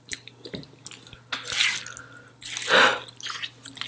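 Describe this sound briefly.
A person slurping and chewing a mouthful of spicy instant noodles close to the microphone, in irregular wet bursts and clicks.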